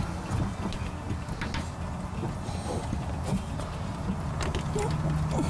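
Scattered sharp clicks and handling noise as an ABS sensor wire and its plastic connector are worked into place by hand, over a steady low hum.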